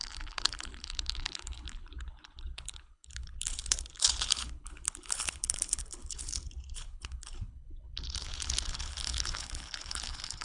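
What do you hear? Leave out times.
Crunchy bingsu slime, slime packed with small plastic beads, being squeezed and pressed with a crackling, popping crunch.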